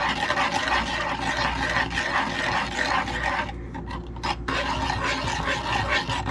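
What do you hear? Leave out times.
A metal spoon beating eggs into butter and sugar in a metal saucepan: fast scraping and clinking against the pan.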